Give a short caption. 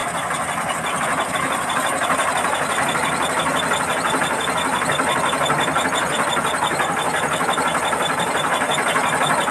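Rice combine harvester's engine and working machinery running steadily as it cuts through standing rice.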